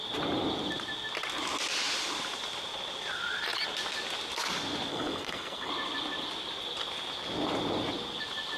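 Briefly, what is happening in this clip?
Tropical forest ambience: a steady high-pitched insect drone, with scattered sharp clicks and soft rustles.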